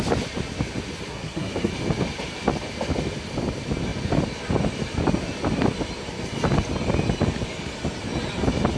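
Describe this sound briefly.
Express passenger train running at speed, heard from a coach doorway: the wheels rumble on the rails and clack irregularly over rail joints.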